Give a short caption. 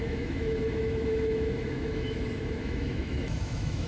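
Steady low rumble of a long intermodal train's flatcars rolling past on the rails.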